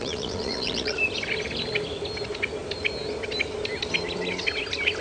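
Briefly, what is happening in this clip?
Rock partridges calling: a dense, continuous run of quick, repeated chattering notes, over a steady low hum.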